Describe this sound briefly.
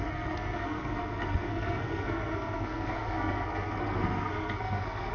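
Raw underwater sound through a GoPro housing: muffled water noise with scattered clicks and knocks.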